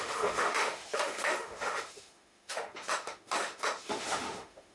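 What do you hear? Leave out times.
Plastic balls rattling and clicking around a tiered cat track toy as a kitten bats at them.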